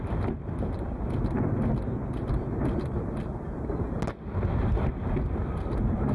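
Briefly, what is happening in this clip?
Fireworks display: aerial shells bursting one after another in a dense, continuous rumble of booms, with sharp cracks standing out a few times.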